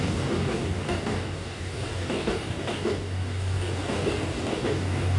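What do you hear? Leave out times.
Series 87 Twilight Express Mizukaze diesel-electric train running past: a steady low engine drone, with the wheels clicking over rail joints in quick repeating groups.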